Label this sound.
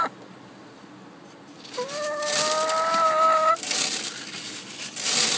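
chicken feed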